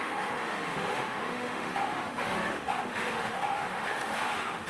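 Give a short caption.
Small engine of a hydraulic rescue-tool power pack running steadily, with voices and crowd chatter over it.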